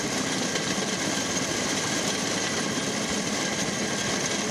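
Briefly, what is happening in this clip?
Rail track car (jigger) running along the line: a steady engine note mixed with the rolling noise of its wheels on the rails, unchanged throughout.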